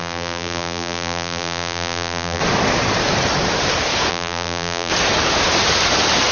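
Small waves breaking and washing up on the shore, the surf growing louder about two and a half seconds in.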